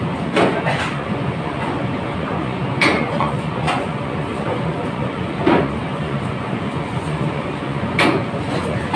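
Busy kitchen noise: a steady rush, with scattered knocks and clanks every second or few, the sharpest about two and a half, five and a half and seven and a half seconds in.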